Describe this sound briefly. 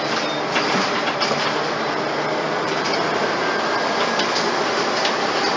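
Cabin noise inside a Scania OmniCity (CN94UB) single-deck bus on the move: diesel engine running under road noise, with constant rattling of panels, seats and fittings. Incredibly loud and rattly, the sound of a knackered old bus.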